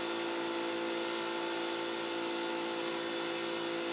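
An engine running steadily at an unchanging speed, a constant drone with a fine even pulsing underneath.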